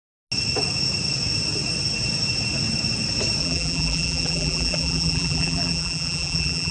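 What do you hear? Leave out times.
Steady, high-pitched drone of insects chirring in chorus, with a low rumble beneath.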